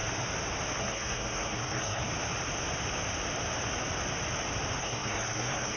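Steady rush of flowing stream water, an even hiss that does not change.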